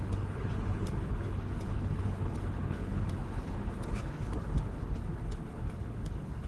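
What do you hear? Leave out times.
A car driving.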